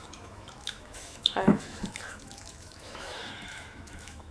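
Close-miked eating sounds: small wet mouth clicks and smacks while chewing, with one louder smack about one and a half seconds in.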